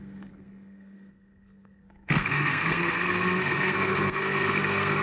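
Countertop blender, its jar first clicked onto the base, then switched on about two seconds in and running at a steady speed, blending chopped herbs and spices with water into a paste.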